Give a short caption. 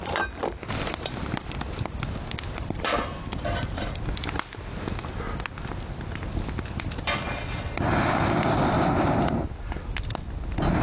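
Wood fire crackling with sharp pops in a fire pit.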